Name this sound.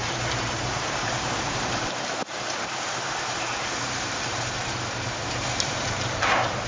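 boat engine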